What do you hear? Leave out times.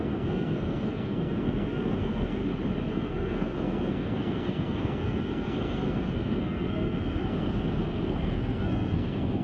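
GWR Castle class 4-6-0 steam locomotive working hard at speed.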